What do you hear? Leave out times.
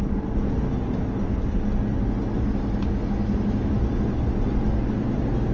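Steady low rumble of a car driving at highway speed, heard from inside the car: tyre and road noise mixed with the engine, with no sharp events.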